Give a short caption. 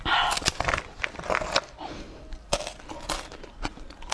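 Crunching, biting and chewing of pieces of a frozen, brightly coloured moulded treat: irregular crisp crackles and clicks, with a few louder crunches now and then.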